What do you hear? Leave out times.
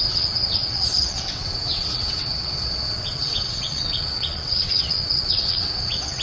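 Forest insects shrilling in a steady high-pitched drone.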